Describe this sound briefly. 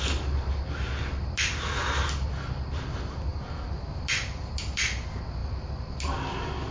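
A disposable flint-wheel lighter struck again and again, about fourteen sharp clicks at uneven intervals, some trailing a short hiss, without lighting the cigarette. A steady low hum runs beneath.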